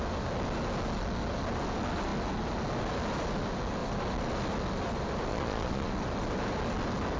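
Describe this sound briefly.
Coal hopper cars of a freight train rolling past a grade crossing: loud, steady noise of steel wheels running on the rails.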